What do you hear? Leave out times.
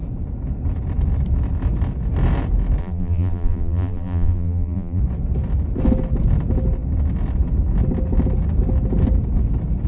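Road noise inside a camper van driving on a bumpy sand-covered road: a low rumble of tyres and engine with scattered knocks and rattles.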